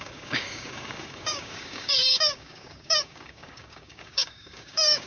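Squeaky plush dog toy squeaking in short honking notes as a husky puppy bites and chews it, five or so squeaks, one longer and wavering about two seconds in.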